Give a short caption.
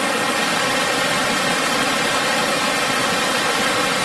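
Steady rush of falling water from Purakaunui Falls, a three-tiered cascading waterfall.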